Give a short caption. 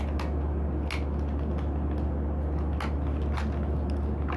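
Irregular sharp crunches and clicks of dry seed, husks and pellets being crushed, over a steady low hum.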